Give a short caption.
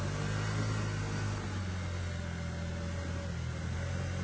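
Side-by-side buggy's engine running steadily while driving along a sand beach, heard from the open cab.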